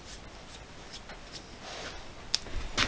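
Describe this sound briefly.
A bristle brush dabbing and rubbing finish onto a turned spalted beech wooden mug, a run of small scratchy ticks.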